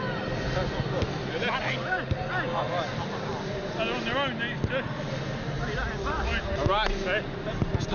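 Several footballers' voices calling and chattering across an open pitch, not one clear speaker, with a few sharp thuds of footballs being kicked during a warm-up.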